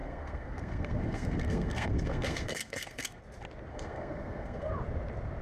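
Airsoft gunfire: a quick run of about five sharp snaps around the middle, with a few fainter ones just before, over steady wind noise on the microphone.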